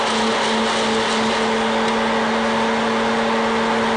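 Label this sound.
popcorn popper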